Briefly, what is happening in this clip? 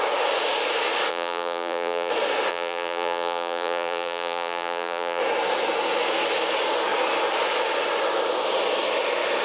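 Jet noise from an AV-8B Harrier II hovering: its Pegasus turbofan held at hover thrust, a loud steady rush whose tone shifts slowly as the jet holds position.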